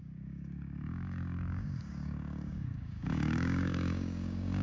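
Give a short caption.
Dirt bike engines on a motocross track.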